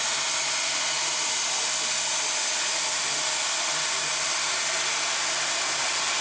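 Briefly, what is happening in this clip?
A SCAD 700 band sawmill, driven by an electric motor, runs steadily while its band blade cuts lengthwise through a log.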